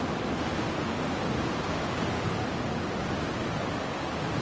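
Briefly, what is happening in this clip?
Steady rush of sea surf washing against a rock platform, mixed with wind on the microphone.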